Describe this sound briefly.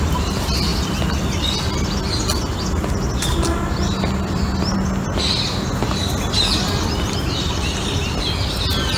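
Small birds chirping and twittering.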